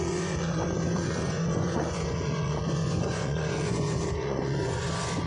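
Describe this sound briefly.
115 hp Mercury outboard motor running steadily with the speedboat under way, its even engine note over a dense rush of water against the hull and wind.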